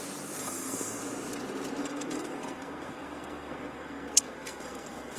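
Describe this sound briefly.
1993 Toyota Camry's 2.2-litre four-cylinder petrol engine and tyres running steadily inside a concrete parking garage.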